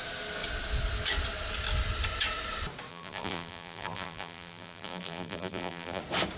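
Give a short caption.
A small motor running steadily.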